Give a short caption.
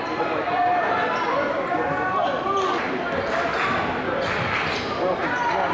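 Live basketball game in a gym: a basketball dribbled on a hardwood court and sneakers squeaking, over a steady jumble of players' and spectators' voices.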